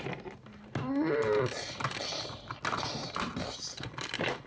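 A short growling dinosaur roar just after a sharp knock about a second in, as a toy tyrannosaurus is played, followed by several clacks of hard plastic toy dinosaurs knocking on the floor.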